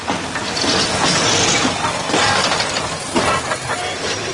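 Isle of Man Railway's 3 ft gauge steam tank locomotive No. 13 and its carriages rolling slowly along a station platform, with a run of irregular clanks and knocks from the wheels and running gear, the loudest about two and a half seconds in.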